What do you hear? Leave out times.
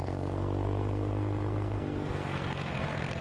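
Performance mini bike's small gas engine running loud under throttle while ridden, its note rising and falling several times as the throttle is opened and eased off.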